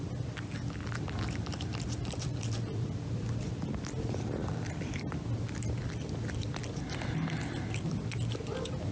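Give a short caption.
A cat eating wet salmon pâté from a stainless steel bowl.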